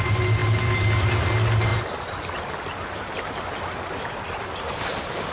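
Film soundtrack: a steady low drone with faint held tones above it, which cuts off suddenly about two seconds in, leaving a quieter even hiss of background ambience.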